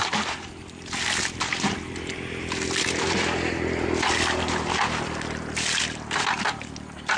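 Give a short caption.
Muddy puddle water sloshing and splashing as a plastic bucket is dipped in and the water thrown out over and over, bailing the puddle dry.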